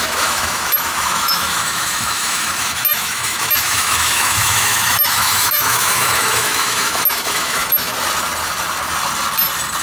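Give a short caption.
Prewar Marx clockwork windup toy train running on tin track.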